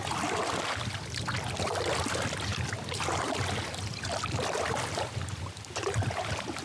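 Kayak paddle strokes: the blades dip and pull through the water, with splashing and dripping swelling about every second and a half. A low wind rumble runs underneath.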